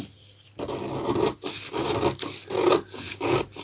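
Scissors cutting through a paper pattern, a run of strokes starting about a second in.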